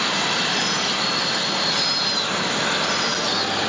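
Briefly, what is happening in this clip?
Coast Guard helicopter running on the ground with its rotor turning: a loud, steady turbine rush with a thin high whine.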